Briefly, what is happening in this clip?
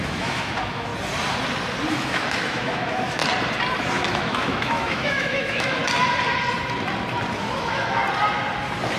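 Ice hockey game ambience: background chatter and calls from spectators.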